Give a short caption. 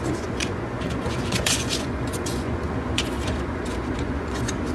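Paper cards and small foil sample sachets handled on a tabletop: scattered faint rustles and light taps over a low steady room hum.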